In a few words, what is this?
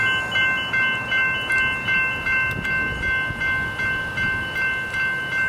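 crossing bell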